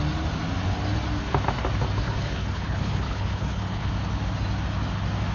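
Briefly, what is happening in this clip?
1977 Ford Bronco's 302 V8 idling steadily just after a cold start.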